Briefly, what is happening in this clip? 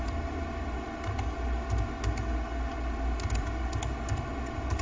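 Typing on a computer keyboard: a run of irregular key clicks as an email address is entered.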